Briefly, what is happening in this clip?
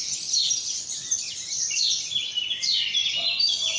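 Morning birdsong: many small birds chirping and singing at once, a dense, unbroken tangle of high chirps and trills.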